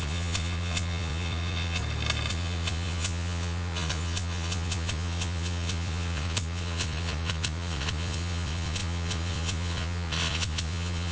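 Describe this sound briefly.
John Deere 755 compact utility tractor's three-cylinder diesel engine running at a steady speed.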